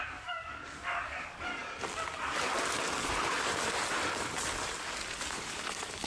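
Dogs barking and yelping in short, overlapping calls. From about one and a half seconds in, a louder steady rustle of dry brush and twigs close to the microphone takes over.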